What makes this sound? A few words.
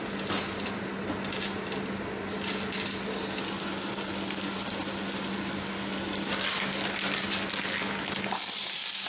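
frying pan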